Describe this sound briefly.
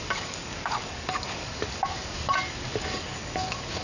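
A wooden spatula stirring and tapping in an iron skillet of sizzling food, with sharp irregular clicks.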